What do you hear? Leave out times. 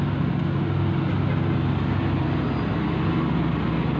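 A motor vehicle engine running steadily close by, its pitch shifting a little now and then, over the noise of street traffic.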